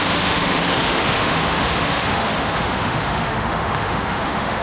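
Steady background traffic noise, easing off slightly, with a few light high clicks from about one and a half seconds in.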